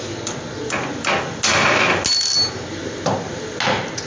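Metal hand tools clinking and knocking on the embroidery machine's back shaft and frame during work on the shaft bearing. Several sharp knocks, a louder clattering rattle about one and a half seconds in, then a brief ringing metallic ping, followed by a few more taps.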